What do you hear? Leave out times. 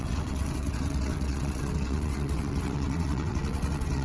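Chevrolet Silverado pickup's 4.8-litre V8 running steadily at idle through a freshly fitted 3-inch Magnaflow bullet muffler, a low, even rumble.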